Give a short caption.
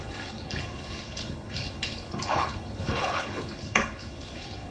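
Wooden spoon stirring squid pieces with herbs and spices in a frying pan: repeated irregular scrapes and knocks of the spoon against the pan over a faint steady sizzle of the frying.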